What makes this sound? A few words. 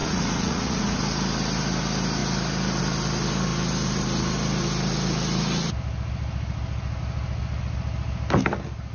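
engine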